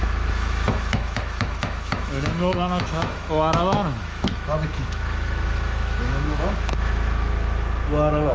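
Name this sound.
mallet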